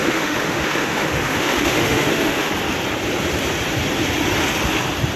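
Small ocean waves breaking and washing up a sandy beach at the water's edge: a steady hiss of surf that swells about half a second in.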